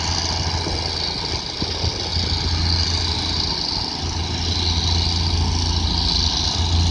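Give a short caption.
Diesel switcher locomotive's engine running as it comes slowly closer, a steady low hum growing gradually louder.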